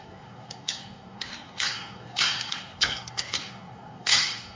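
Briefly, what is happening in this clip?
Metal slide and frame of a gas-blowback airsoft pistol clicking and clacking as the slide is fitted back onto the frame rails: a string of sharp metallic clicks.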